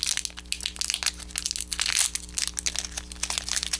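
Crinkly packaging of a Shopkins mystery pack being handled and opened by hand, with irregular crackles and crinkles.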